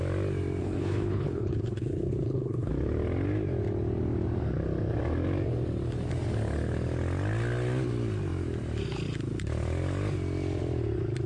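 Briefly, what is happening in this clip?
Off-road motorcycle engine running continuously, its pitch dipping and climbing again and again as the throttle is rolled off and back on.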